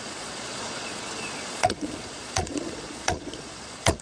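Wooden baton striking the spine of an Ontario RTAK II knife blade wedged in a log, driving it down to split the wood: three sharp knocks, less than a second apart, in the second half.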